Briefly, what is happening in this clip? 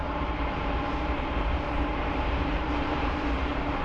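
BNSF diesel freight locomotives passing close on a downgrade, their engines running with a steady whine that is loudest as they go by mid-way.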